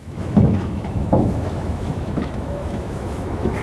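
Wind buffeting the microphone: a steady low rumble, with two heavier thumps about half a second and one and a half seconds in.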